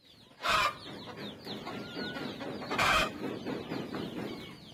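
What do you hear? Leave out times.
Chickens calling: a busy stream of quick, high, falling peeps with some lower clucking calls.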